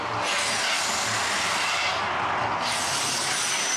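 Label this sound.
flame jet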